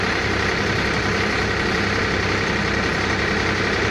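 A tractor-driven Deepak threshing machine running, together with the Powertrac tractor's diesel engine that powers it, in one steady unbroken sound.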